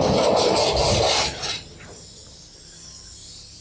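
Blackboard eraser rubbing across a chalkboard in a run of quick strokes, stopping about two seconds in.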